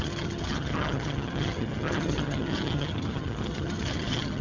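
A three-wheeled cycle rolling steadily over cobblestones: the wheels and frame rattle and rumble continuously.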